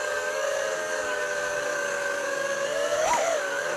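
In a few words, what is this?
drone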